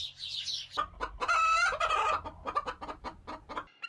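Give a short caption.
A run of clips of ducks and other waterfowl calling, joined by abrupt cuts.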